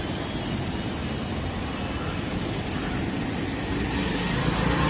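Street traffic: a steady rumble of passing cars and motor vehicles, a little louder near the end as an engine passes close.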